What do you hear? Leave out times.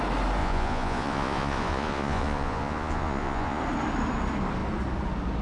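Road traffic passing.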